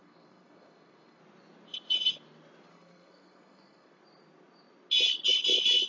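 A bird chirping: a brief pair of high chirps about two seconds in, then five quick chirps in a row near the end, over faint steady background noise.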